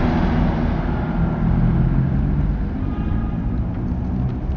Dvorakova ulica, Maribor, Slovenia - corners for one minute
one minute for this corner - Dvorakova ulica, by the street
8 August 2012, ~15:00